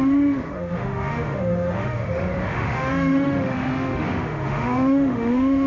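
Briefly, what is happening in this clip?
Ski-Doo 600R E-TEC two-stroke snowmobile engine under load on a climb through deep snow. Its revs rise and fall again and again as the throttle is worked, easing off briefly several times.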